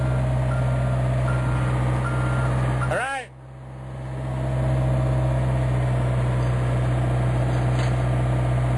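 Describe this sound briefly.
John Deere tracked excavator's diesel engine running steadily at working revs.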